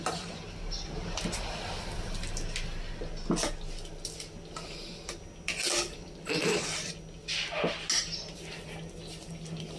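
A metal ladle stirring thick champorado in a metal rice-cooker pot, scraping and clinking against the pot, with a few louder knocks about six to eight seconds in.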